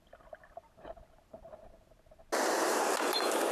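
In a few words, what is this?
waterfall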